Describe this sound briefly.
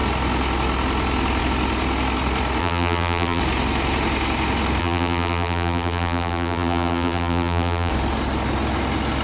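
Belarus tractor's diesel engine running steadily under load as it drives a wheat thresher.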